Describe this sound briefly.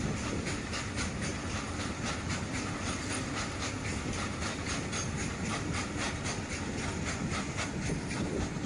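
Loaded freight train of covered coal wagons rolling past, with a steady rumble of wheels on rail and a regular clicking as the wheels cross the rail joints.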